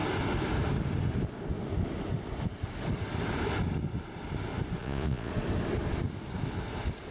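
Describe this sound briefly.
Small sea waves breaking and washing up a sandy beach.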